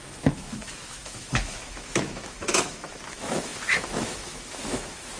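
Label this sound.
knocks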